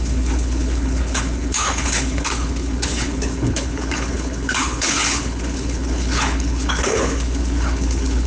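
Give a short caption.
Food sizzling on a flat-top griddle over a steady low hum, with scattered sharp clinks and scrapes of a metal spatula on the griddle and the serving plates.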